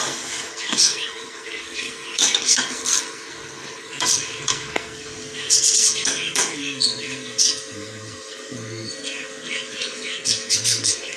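Metal ladle scraping and clinking against the inside of a metal pressure cooker as black chickpeas are stirred and roasted in ghee. The strokes come irregularly, the loudest about two seconds in.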